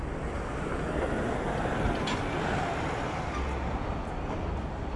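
Busy city street traffic: a steady wash of engine and tyre noise with a low rumble, swelling for a few seconds as a garbage truck passes close by.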